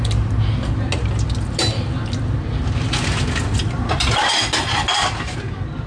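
A metal ladle clinking against an aluminium pot and ladling soup into a ceramic bowl: scattered clinks, with a louder stretch of scraping and pouring about four seconds in, over a steady low hum.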